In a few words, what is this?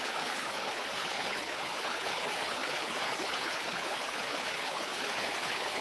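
stream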